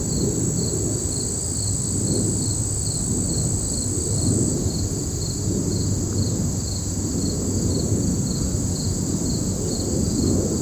Queeny Park Fox Run Trail, St. Louis, Missouri, USA - Queeny Fox Run Trail
Missouri, United States, August 2022